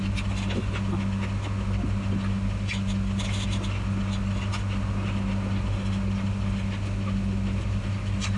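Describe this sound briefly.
Person eating by hand, with scattered small clicks and smacks of the mouth and fingers, over a steady low hum.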